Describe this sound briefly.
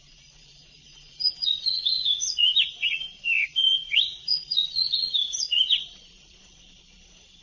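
Oriental magpie-robin singing.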